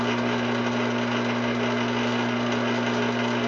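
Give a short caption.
Fortg BV20L bench lathe running steadily at minimum speed in reverse, a constant motor hum with mechanical whir, as it backs a threading die off a freshly cut screw thread.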